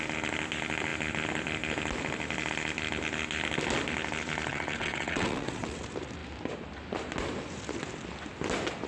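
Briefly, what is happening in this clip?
New Year fireworks.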